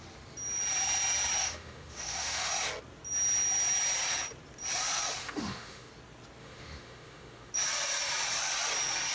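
Small electric gear motors of a radio-controlled model Case tractor whirring in short stop-start spurts with a thin high whine as it drives and turns, then running for a longer stretch near the end. A single click about five and a half seconds in.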